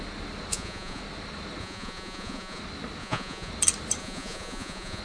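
A handful of sharp little metal clicks from a hex driver and the small metal parts of a model helicopter's tail pitch control arm as its bolt is tightened, three of them close together about three and a half seconds in, over a steady background hum.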